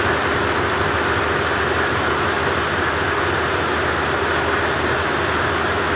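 A boat's engine running steadily, heard from on board: a constant drone with a steady hum and an even hiss over it.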